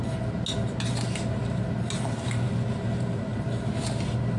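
A metal spoon scooping salt from a bowl: scraping, with several sharp clinks of spoon against bowl and one louder clink about two-thirds of a second in.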